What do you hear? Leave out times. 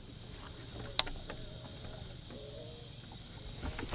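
Boat's electric trolling motor humming steadily, with three sharp clicks or knocks on top.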